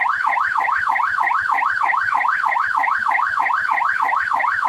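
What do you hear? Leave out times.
Australian police siren sounding continuously in a fast warble, its pitch rising and falling rapidly over and over.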